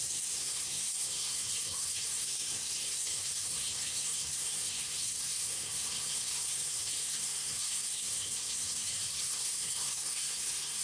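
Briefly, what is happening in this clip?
Water running steadily in a tiled bathroom.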